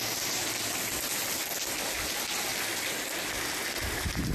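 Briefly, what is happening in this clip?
Steady rain falling on a courtyard, a constant hiss dotted with the ticks of single drops.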